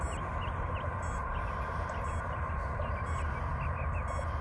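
Open-field outdoor ambience: a steady low rumble and a constant high drone, with short chirps recurring about once a second.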